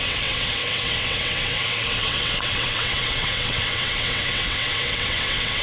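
Steady hiss over a low hum, with a single sharp click about two and a half seconds in.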